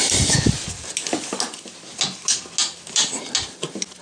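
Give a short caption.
Hand ratchet with a 12 mm socket turning out a bolt: scattered clicks and knocks.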